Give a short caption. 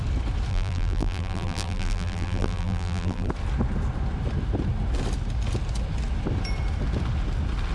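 Wind buffeting the microphone and tyre rumble from an ICE Sprint X 26 recumbent trike riding along a track, with scattered small rattles and knocks from bumps.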